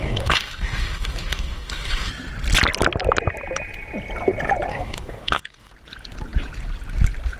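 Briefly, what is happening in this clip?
Seawater sloshing and splashing around a camera at the surface of a floating shark cage, turning to muffled underwater sound when the camera dips below. A few sudden sharp splashes stand out.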